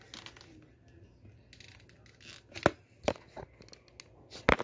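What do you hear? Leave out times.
Hard plastic clicking and rattling as a toy Gyrosphere's clear plastic ball is handled and opened.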